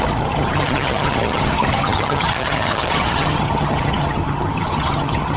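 Wind buffeting the microphone in a steady low rumble, over water sloshing and splashing.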